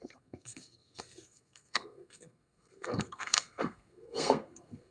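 Baseball trading cards being handled: soft card-stock slides and short clicks as cards are flipped through. Near the end there are two louder rustles as the hand moves to the cardboard box.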